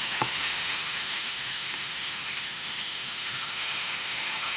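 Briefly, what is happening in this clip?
Tanigue (Spanish mackerel) steaks frying in butter in a pan, a steady sizzle, with an occasional click of tongs against the pan as the steaks are moved.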